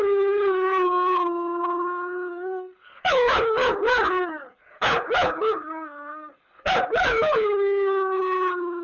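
A Weimaraner howling: three long howls, each sliding down in pitch and then held. The middle howl breaks up into short yips.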